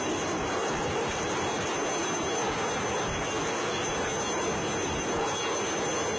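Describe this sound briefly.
HAL Cheetah helicopter hovering low overhead: a loud, steady rush of rotor and turbine noise with a thin, constant high whine.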